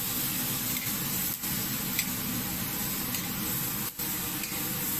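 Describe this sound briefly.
Steaks sizzling on a gas chargrill, a steady hiss.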